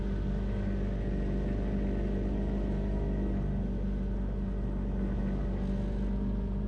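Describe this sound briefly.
Small boat outboard motor running steadily under way.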